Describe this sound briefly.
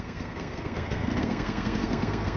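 Dirt bike engine being ridden off-road, its pitch rising and falling over and over as the throttle is worked through the revs.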